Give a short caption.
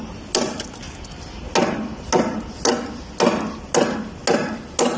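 A stag-handled Bowie knife chopping into an old wooden beam.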